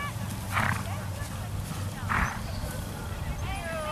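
Horses at a distance: a pitched whinny with bending pitch and three short, breathy snorts about a second and a half apart, over a low rumble of wind.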